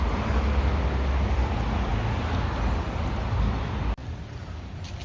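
A steady outdoor rumble with a hiss over it, with no clear single source; it drops abruptly to a quieter level about four seconds in.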